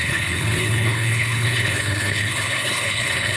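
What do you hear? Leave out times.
1965 BTM Cheetah Roadster's small-block Chevrolet V8 heard from the cockpit at racing speed, its pitch climbing hard under acceleration and dropping back several times as the car shifts and brakes for corners.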